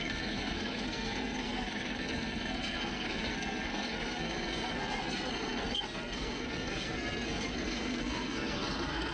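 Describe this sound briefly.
Farm tractor diesel engines running steadily.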